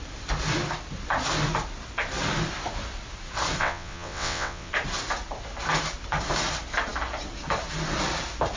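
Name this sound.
paint roller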